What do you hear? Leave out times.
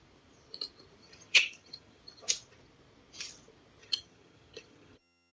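Close-miked mouth sounds of someone chewing grilled potato.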